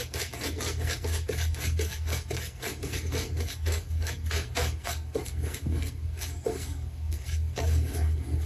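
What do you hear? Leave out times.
Simpson's Trafalgar T2 shaving brush working lather on the face: faint, quick scrubbing strokes over a low steady hum.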